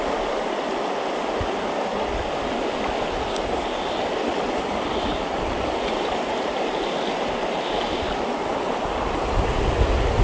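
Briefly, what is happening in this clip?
Steady rush of a fast, shallow river running over riffles around the wading angler.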